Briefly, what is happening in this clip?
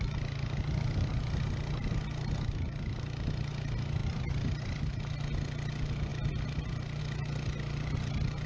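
ATV engine running at a steady drone under load while it tows a broken-down dirt bike on a strap along a dirt trail.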